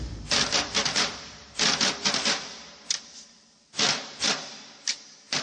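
Sharp cracking strikes in quick groups of two to four, with a few single ones, each ringing out in the reverberation of a large hall.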